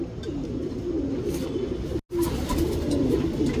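Domestic pigeons cooing continuously, with a momentary dropout just after halfway.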